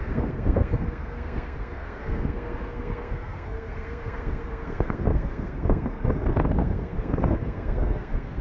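Outdoor traffic noise with wind on the microphone. A single held note wavers slightly through the first half and stops about halfway, and wind gusts buffet the microphone in the second half.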